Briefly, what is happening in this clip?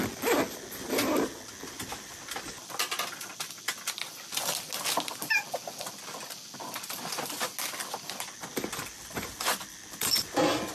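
Rustling, clicks and small knocks of household things being handled and put away.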